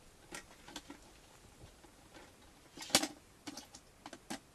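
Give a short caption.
Scattered small clicks, taps and rustles of hands handling ice-fishing tackle and a plastic container.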